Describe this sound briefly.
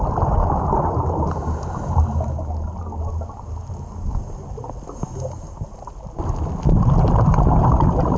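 Scuba diver breathing on a regulator, recorded underwater.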